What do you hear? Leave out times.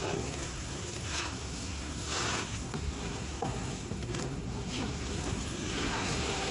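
Car fire burning, with sharp pops and cracks over a steady low rumble.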